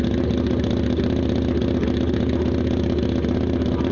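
Dirt bike engine running steadily, loud and even, with no change in pitch.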